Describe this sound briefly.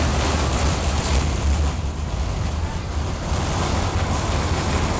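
Inside a KTM-19 tram in motion: a steady low rumble with an even rushing hiss over it.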